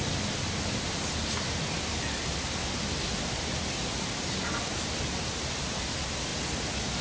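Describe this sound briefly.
Steady outdoor background noise with a low rumble, and a few faint high chirps now and then.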